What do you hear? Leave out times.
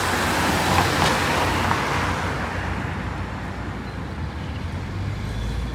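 Road traffic: cars driving past one after another, the noise swelling and fading with each.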